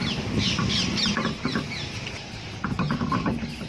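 Steel wheel rim knocking and scraping against the hub as a heavy spare wheel is worked onto the studs, with a few sharp knocks. Birds chirp repeatedly in the background.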